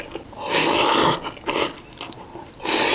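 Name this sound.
noodle slurping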